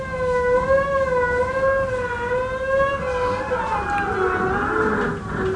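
Free-improvising acoustic ensemble: one long held note that slowly wavers in pitch, joined about two and a half seconds in by a second, lower sliding tone and a breathy hiss.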